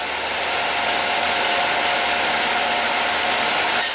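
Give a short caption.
A table saw's circular blade starting up and cutting through rough timber boards, a loud steady sawing noise with three shriller spells.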